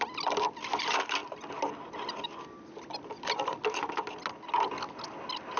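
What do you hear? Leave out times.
Irregular clattering of hard objects.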